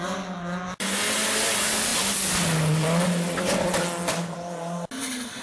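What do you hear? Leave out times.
Hillclimb race cars driven flat out one after another, their engines revving hard and dropping in pitch at each gear change or lift for a bend. The sound swells loud as each car passes and fades as it climbs away.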